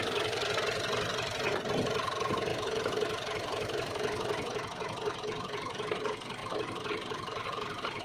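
Massey Ferguson 240 tractor's three-cylinder diesel engine idling steadily, with a couple of faint knocks about one and a half seconds in.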